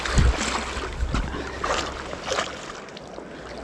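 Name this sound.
river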